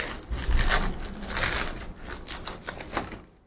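Wrapper of a Bowman baseball card pack being torn open and crinkled by hand, in irregular rustling bursts that stop about three seconds in.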